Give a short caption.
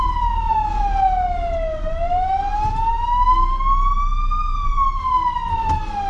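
Fire engine's wail siren heard from inside the cab.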